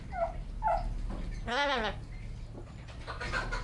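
Amazon parrot with a plucked chest giving one drawn-out, cry-like call that rises and falls in pitch about two seconds in, after a few faint short calls.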